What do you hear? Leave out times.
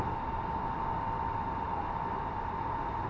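JR West 223 series 1000-subseries electric multiple unit running at speed, heard from inside its driving motor car: a steady rumble of wheels on rail under a high traction-motor whine that slowly rises in pitch as the train gathers speed.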